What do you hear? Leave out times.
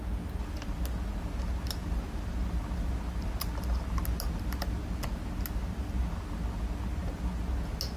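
Small, scattered metallic clicks and ticks of a flag pick and tension tool working the pins inside a DOM iX dimple lock cylinder.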